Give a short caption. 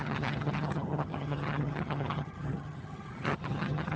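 Wind buffeting the microphone of a camera on a moving e-bike.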